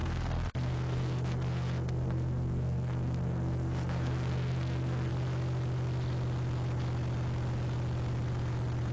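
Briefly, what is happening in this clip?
1978 GMC pickup's engine running at a steady pace while driving, heard loud from inside the cab with road noise.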